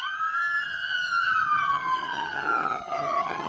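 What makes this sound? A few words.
siren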